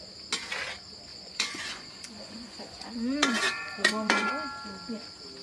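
Metal spatula scraping and clanging against a metal wok as food is stirred, with a few ringing strikes about three and a half seconds in. Crickets chirp steadily throughout.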